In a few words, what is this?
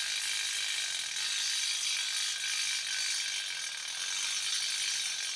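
impact wrench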